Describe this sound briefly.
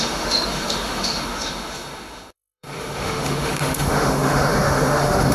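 First a bird chirps over a steady rushing background, about seven quick descending notes. After a short break, the diesel engine of a first-generation diesel multiple unit idles steadily at the platform.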